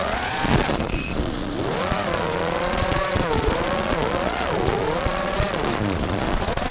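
Brushless motors of a 5-inch FPV racing quadcopter (Racerstar BR2306 2700KV with DAL 5040 four-blade props) buzzing, their pitch rising and falling with the throttle. There is a brief knock about half a second in.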